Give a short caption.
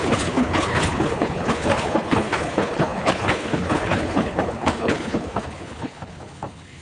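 Model train cars rolling past close by, their wheels clicking over the rail joints in a quick, irregular clatter.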